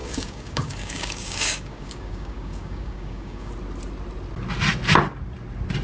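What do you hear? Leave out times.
Kitchen knife chopping an onion on a wooden cutting board.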